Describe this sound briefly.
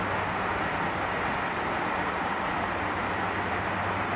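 Egg tray production line machinery running: a loud, steady mechanical noise with a constant low hum beneath it.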